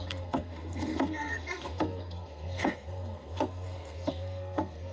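Kitchen knife chopping on a wooden cutting board: a series of sharp knocks, about ten, unevenly spaced at roughly one or two a second.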